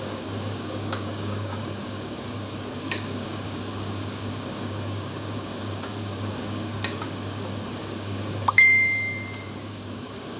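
Steady low hum of kitchen equipment with a few light clicks of a utensil at the pot, and one short high beep about eight and a half seconds in.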